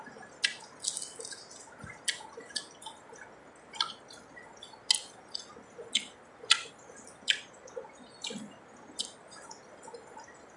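Close eating sounds of a man chewing rice eaten by hand: sharp, irregular wet mouth clicks and lip smacks, one or two a second.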